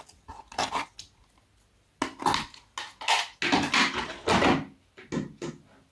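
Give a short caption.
Clear jelly slime being tipped out of a plastic tub and squeezed by hand, giving sticky, wet clicks and pops in irregular bursts.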